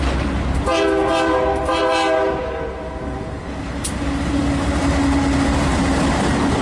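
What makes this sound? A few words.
freight train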